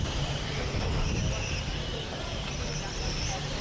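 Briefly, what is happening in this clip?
High whine of M-chassis electric RC cars with 21.5-turn brushless motors lapping the track. It comes and goes in stretches as the cars pass, over a low rumble.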